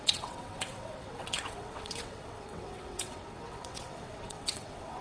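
Close-up chewing of soft semolina idli soaked in sambar, with wet mouth sounds and sharp clicks and smacks roughly every half second to second. The loudest comes about a third of a second in.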